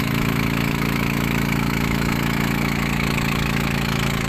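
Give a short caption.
Engine of a small motorized wooden boat running at a steady speed: an even, unchanging drone.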